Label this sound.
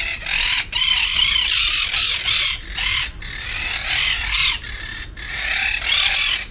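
bird flock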